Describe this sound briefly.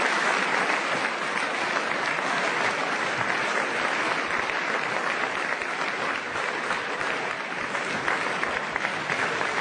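A large crowd applauding in a gymnasium.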